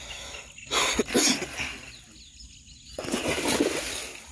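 A hooked rohu thrashing and splashing at the water's surface while being played on a rod: two bursts of splashing, about a second in and again for about a second from three seconds in.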